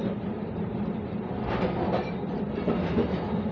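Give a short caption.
Kolkata tram car running along its street track: a steady low rumble with irregular rattling knocks from the wheels and body.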